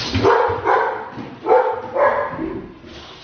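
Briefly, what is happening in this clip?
Young baby fussing.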